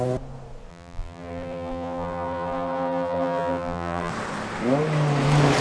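2002 Ford Focus rally car at full throttle on a gravel stage, its engine holding a steady high note, briefly easing about four seconds in, then revving up again. Gravel and tyre noise swells as it flies past close by near the end, the loudest moment.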